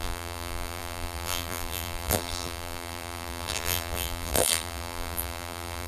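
Hobby knife blade scoring and slicing through a thick plastic model-kit elevator on a cutting mat: faint scratching and ticking, with sharper clicks about two seconds and four and a half seconds in.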